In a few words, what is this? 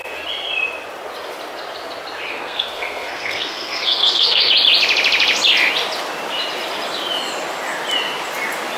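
songbird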